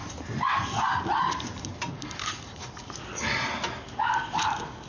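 A dog barking: a few short barks about a second in and two more about four seconds in.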